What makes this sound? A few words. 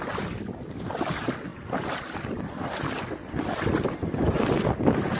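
wading footsteps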